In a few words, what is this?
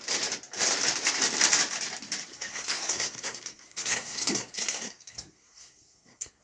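plastic bag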